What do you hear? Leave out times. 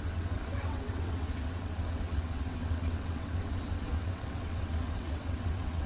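GEK-class diesel-electric locomotive idling steadily at a stand, a constant low engine drone.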